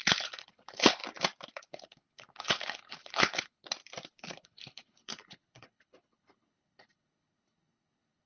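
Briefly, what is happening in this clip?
A pack of trading cards being torn open and handled: irregular tearing and crinkling of the wrapper.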